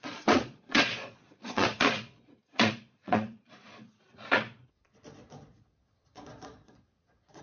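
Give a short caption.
Grizzly thickness planer running and planing rough boards as they are fed through, a loud steady machine noise.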